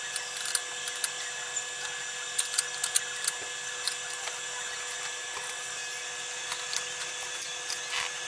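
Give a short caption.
Metal clicks and clinks from a socket wrench turning bolts on a trike's steel frame.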